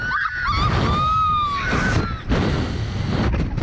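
Two women riders screaming on a Slingshot reverse-bungee ride: several long, high wails one after another, over a steady rumble of wind buffeting the ride-mounted microphone.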